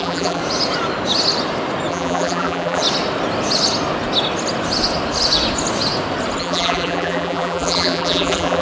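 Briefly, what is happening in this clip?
Yellow-legged gull chicks peeping over and over in short, high, thin calls, the begging calls of chicks being fed by the parent. Steady background noise runs underneath.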